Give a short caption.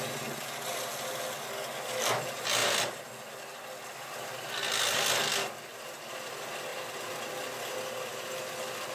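Small vertical bandsaw running and slowly ripping a brass bar lengthwise, the blade cutting steadily through the metal.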